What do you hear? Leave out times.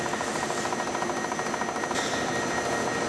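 Corner-mill square-hole cutter machining a 10 mm square hole dry in S50C carbon steel on a milling machine: a steady, fast-pulsing grinding scrape of the cutter in the steel.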